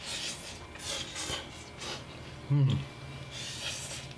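Pad thai noodles being slurped and chewed: several short wet sucking hisses. About two and a half seconds in comes a short, loud voiced 'mm' falling in pitch, trailing into a low hum.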